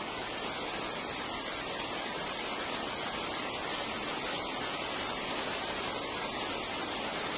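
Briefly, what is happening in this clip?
Steady rain during a thunderstorm, an even loud hiss with no thunderclap.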